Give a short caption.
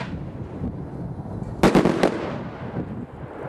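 Aerial firework shells bursting with sharp bangs at irregular intervals, over a continuous noise between them.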